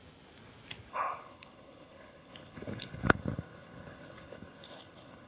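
Close-miked eating: a brief soft rustle of leafy greens, then a sharp crunch about three and a half seconds in as crunchy blanched vegetable stems are bitten, followed by soft chewing clicks.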